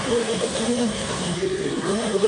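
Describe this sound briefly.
Radio-controlled car's motor heard from an onboard camera, its pitch rising and falling again and again with the throttle, over a steady hiss.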